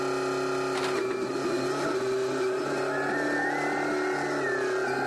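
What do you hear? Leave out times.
SkyTrak telehandler's diesel engine running steadily with its hydraulics working as it lifts a load of steel beams, with a few faint clanks.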